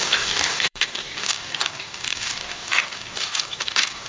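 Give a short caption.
Battered pork ribs deep-frying in hot oil in a wok: a steady sizzle with many crackling pops.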